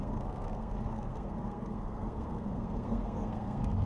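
Honda New Civic LXS 1.8 16V four-cylinder driving on the road, heard from inside the cabin: a steady mix of engine hum and tyre and road noise, with a faint low engine tone underneath.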